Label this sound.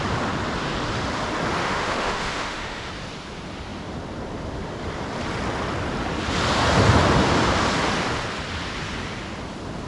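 ocean waves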